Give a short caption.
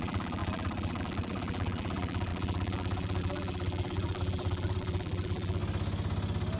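Boat engine running steadily at constant speed, with a fast, even chugging pulse.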